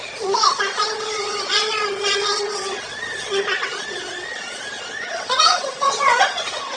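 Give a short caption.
Children talking and playing.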